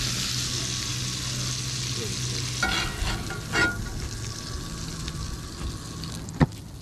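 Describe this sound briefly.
Fish fillets sizzling in a cast-iron skillet on a camp stove, with a metal spatula scraping the pan as the pieces are lifted out.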